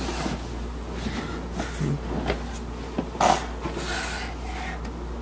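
Rustling of a blanket and clothing with a few soft knocks as a toddler moves about in a wooden crib; the loudest rustle comes about three seconds in.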